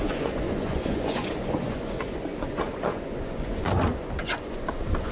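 Wind buffeting the microphone over the sea around a small fishing boat, with a sharp knock a little after three seconds and a louder thump about four seconds in.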